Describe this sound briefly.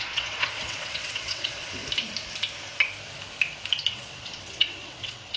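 Batter-coated egg rolls deep-frying in hot oil: a steady sizzle peppered with frequent crackles and pops.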